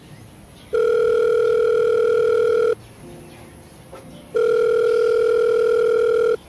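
Telephone ringback tone heard through a phone: two long, steady beeps of about two seconds each, separated by a pause of about a second and a half. The call is ringing and going unanswered.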